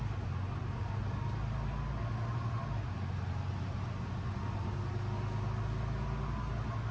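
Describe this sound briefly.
Volvo B9TL double-decker bus running, heard from on board: the 9.4-litre six-cylinder diesel drones low under a driveline whine that glides up and down.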